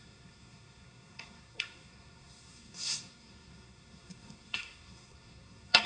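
Snooker cue and balls clicking as shots are played: a few single sharp clicks spread through, then two louder clicks close together near the end, cue tip on cue ball and cue ball striking a red.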